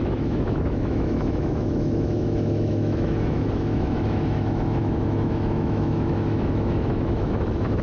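Motorboat engine running steadily under way, a constant drone with water rushing past the hull.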